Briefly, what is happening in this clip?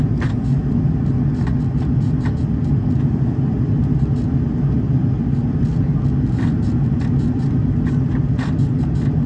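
Steady roar of an Airbus A330's Rolls-Royce Trent 700 engines and airflow heard from inside the cabin during the climb after takeoff: a low rumble with a steady hum.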